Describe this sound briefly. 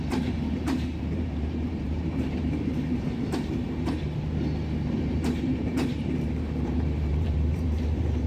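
Bangladesh Railway intercity passenger train rolling past close by: a steady low rumble with wheels clicking over rail joints.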